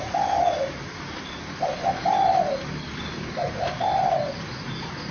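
Spotted dove cooing: four short phrases of its soft, low coo, about one every second and a half to two seconds.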